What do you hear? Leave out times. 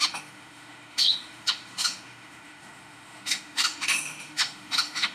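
Male brown-throated sunbird calling.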